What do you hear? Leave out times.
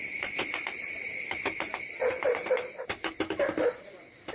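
Hand-pushed wood chisel cutting into the wood of a relief carving: a run of sharp, irregular clicks and cracks as the edge bites and chips break away.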